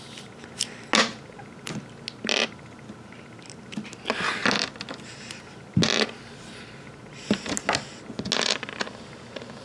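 Plastic Lego Technic pieces being pulled apart by hand and set down on a table: a series of sharp plastic clicks and snaps, about four of them loud, with softer handling rustle between.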